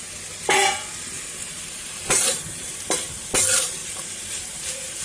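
Potato sticks sizzling in hot oil in a steel kadai while a metal spatula stirs them, clanking and scraping against the pan about four times.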